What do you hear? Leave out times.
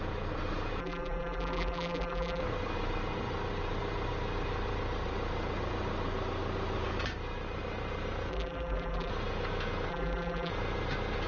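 Farm loader tractor's diesel engine running, heard from inside the cab.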